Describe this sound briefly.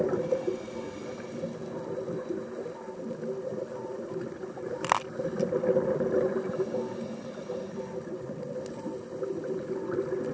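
Underwater ambience picked up by a camera in its housing.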